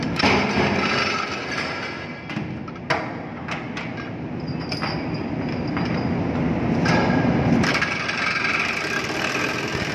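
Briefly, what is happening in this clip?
Steel lashing chains and hooks clanking and knocking on a ship's steel deck as cargo is chained down, over steady machinery noise with a high whine that comes and goes.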